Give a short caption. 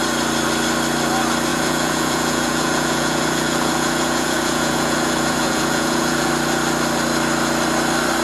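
Bandsaw mill's engine running steadily under load as its band blade saws through a 48-inch maple log.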